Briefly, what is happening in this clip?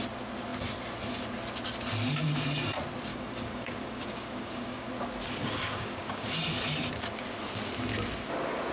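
Hands handling the plastic parts inside an opened Epson inkjet printer: scattered clicks, knocks and rubbing.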